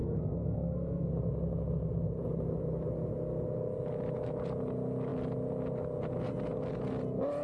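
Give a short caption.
V8 muscle car engines running in a rolling street race, held at a steady cruise.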